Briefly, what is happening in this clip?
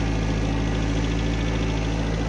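Compact tractor engine running steadily at raised revs, pulling a finishing mower.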